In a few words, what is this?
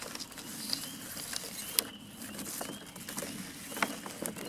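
plastic film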